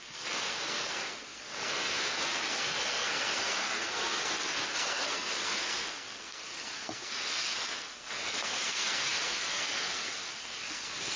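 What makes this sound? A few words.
skis on snow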